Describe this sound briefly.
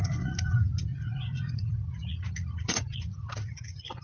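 Hard plastic toy parts clicking and knocking as they are handled and fitted together, with birds chirping in the background.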